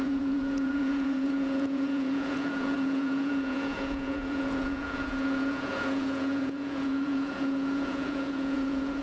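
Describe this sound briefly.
Boeing 777-200's twin turbofan engines at taxi power, a steady whine over a rushing haze.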